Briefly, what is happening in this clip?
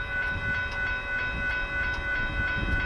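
Railroad grade-crossing warning bells ringing rapidly and continuously while the crossing is activated, over an uneven low rumble of rail traffic.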